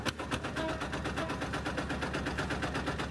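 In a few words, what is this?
boat engine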